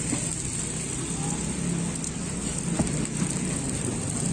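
Beaten egg and tapioca cubes sizzling in the oiled cups of a cilor mould: a steady, rain-like crackle with a low hum underneath and a couple of light clicks.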